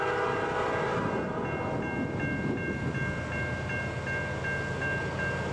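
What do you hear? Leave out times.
Approaching freight train led by a GE ES44DC diesel locomotive, its engine rumbling steadily under load.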